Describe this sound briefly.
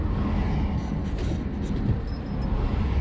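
Steady engine, tyre and road noise inside the cab of a 1987 Class A motorhome driving along a town street.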